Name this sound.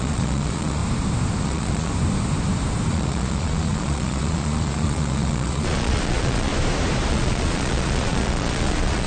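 pink noise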